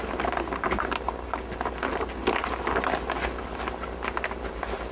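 Light rustling of greenhouse polyethylene sheeting with scattered small clicks, as the plastic is pulled tight and wiggle wire is worked into its channel on the sidewall rail.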